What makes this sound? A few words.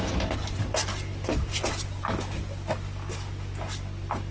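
handling noise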